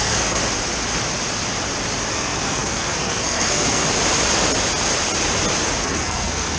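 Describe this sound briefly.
Ocean surf washing in and breaking against a seawall: a steady rush of waves that swells and eases.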